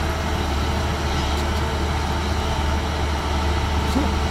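Diesel engine of a Hyundai 210 crawler excavator running steadily with a deep, even drone.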